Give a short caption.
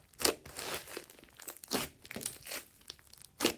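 Hands squishing, folding and stretching a large mass of glossy slime, making irregular sticky clicks, pops and crackles.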